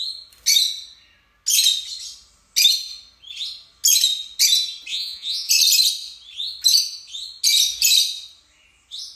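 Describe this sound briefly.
Pair of lutino peach-faced lovebirds calling.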